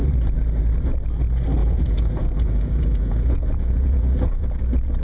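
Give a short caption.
Jeep Cherokee XJ's engine pulling at low revs while rock crawling.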